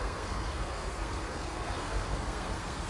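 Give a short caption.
Steady outdoor background noise, a low rumble under an even hiss.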